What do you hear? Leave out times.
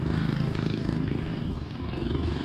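Small four-stroke single-cylinder engine of a modified Coleman mini bike with a header pipe, running steadily.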